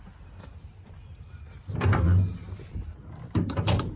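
Mazda B3000 pickup's hood being released and lifted: a clunk about two seconds in, then a quick cluster of metal clunks and clicks near the end as the latch lets go and the hood swings up.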